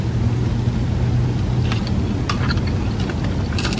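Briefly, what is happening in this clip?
Car engine idling: a low steady hum heard inside the cabin.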